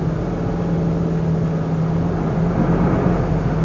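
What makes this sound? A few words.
truck engine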